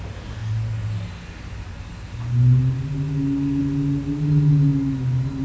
Xihu Township, Changhua County - The sound of the wind
The sound of the wind, In the hotel
Zoom H6 MS